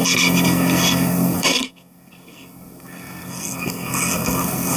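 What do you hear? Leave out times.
Scraping and rubbing handling noise close to the microphone as an angler works a spinning rod and reel against a hooked fish, with several sharp clicks in the later part.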